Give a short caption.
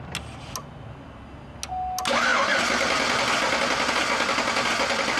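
A few light clicks.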